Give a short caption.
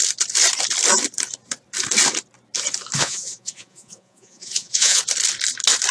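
Foil wrappers of 2018 Diamond Kings baseball card packs being crinkled and torn open by hand, in a run of irregular rips and rustles with short pauses between them.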